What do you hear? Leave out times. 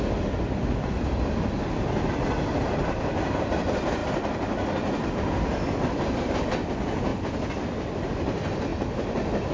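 Freight train of covered hoppers and tank cars rolling past at close range: a loud, steady rumble and rattle of steel wheels on the rails, with scattered clicks.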